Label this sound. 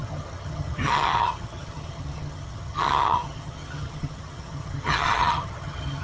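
breathing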